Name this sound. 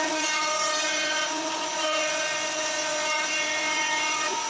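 router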